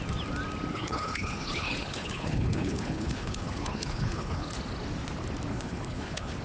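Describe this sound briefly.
Forest ambience.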